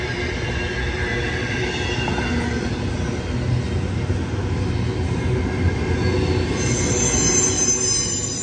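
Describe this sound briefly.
CSX intermodal freight train rolling past with a steady rumble of cars on the rails.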